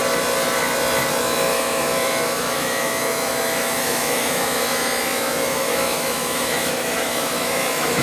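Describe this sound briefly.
Corded electric hair clippers buzzing steadily while shaving hair close to the scalp.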